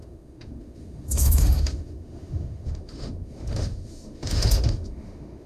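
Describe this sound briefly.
Fireworks going off.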